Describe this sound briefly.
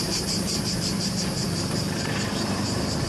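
Steady, high-pitched chorus of insects chirring.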